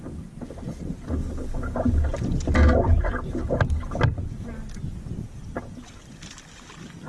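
Wind rumbling on the microphone, loudest in the first half, with a few light knocks and clicks.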